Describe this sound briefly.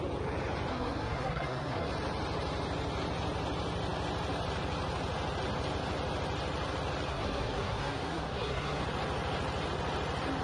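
Peanut-shell grinding mill running under load, driven by a small stationary engine: a steady, loud engine drone mixed with the noise of shells being ground and blown out of the chute.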